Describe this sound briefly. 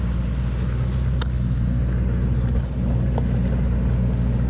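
Engine of a heavily loaded log truck running steadily at low speed as it crawls through deep mud ruts, a low, even drone.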